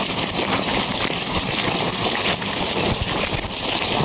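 Rubber boots stepping over wet, slushy ice, with faint scattered footfalls over a steady hiss.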